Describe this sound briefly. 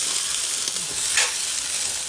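Sausages and beef burger patties sizzling on a barbecue grill over an open flame.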